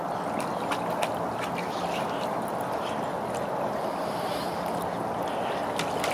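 Small floating solar fountain spraying into a kiddie pool: a steady patter of falling water, with faint small splashes from dogs wading in the shallow water.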